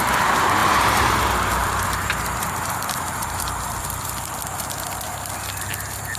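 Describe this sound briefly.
A vehicle passing on the highway.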